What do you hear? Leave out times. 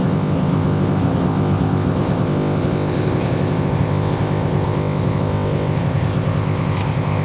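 1987 Mazda RX-7's naturally aspirated 13B two-rotor rotary engine, running through headers and straight pipes, cruising at a steady engine speed. It is a constant, even drone heard from inside the cabin.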